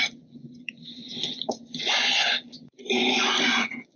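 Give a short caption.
Chef's knife cutting raw chicken breast into cubes on a wooden cutting board.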